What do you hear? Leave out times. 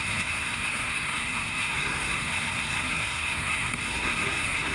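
Sport motorcycle at track speed heard from a camera mounted on the bike: heavy wind rush over the microphone with the engine running underneath.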